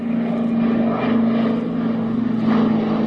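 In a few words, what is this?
propeller aircraft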